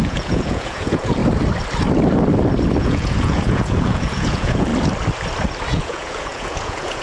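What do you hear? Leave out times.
Wind buffeting the camera microphone in uneven gusts, a loud low rumble that swells and drops.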